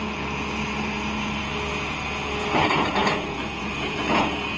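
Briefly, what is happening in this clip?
Hydraulic crawler excavator's diesel engine running steadily as the bucket pushes and levels sand.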